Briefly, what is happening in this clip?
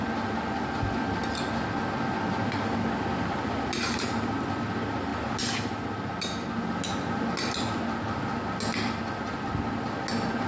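Two metal spoons tossing a fruit salad on a plate, clinking and scraping against the plate in irregular sharp clicks.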